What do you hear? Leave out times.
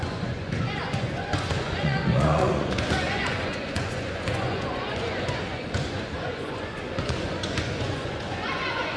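Volleyballs being hit and bouncing on a hardwood gym floor amid players' chatter.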